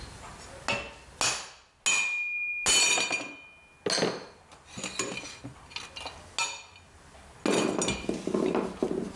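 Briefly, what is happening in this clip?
Metal parts being handled and set down on a wooden workbench: irregular clinks and knocks as a steel shaft and cast-iron plate are taken off freshly poured babbitt bearing blocks.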